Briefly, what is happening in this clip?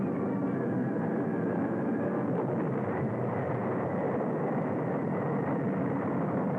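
Steady, dense drone of multi-engine bomber aircraft, dull and lacking highs as on an old film soundtrack, holding an even level throughout.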